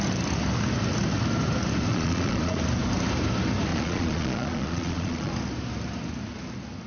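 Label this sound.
motorcycle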